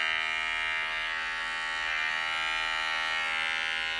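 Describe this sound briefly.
Electric dog grooming clippers running with a steady hum, shaving matted fur off a puppy's belly.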